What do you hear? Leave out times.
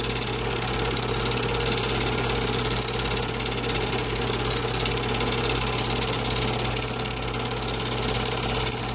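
Film projector running steadily: a constant mechanical whir with a fast, even clatter of the film advancing, over a low steady hum.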